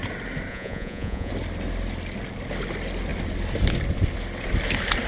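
Wind buffeting the microphone over a steady low rumble on the deck of an open fishing boat, with a few short knocks near the start, about four seconds in and about five seconds in.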